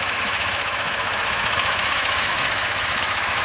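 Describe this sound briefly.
Diesel locomotive at the head of a passenger train, its engine running steadily as the train approaches.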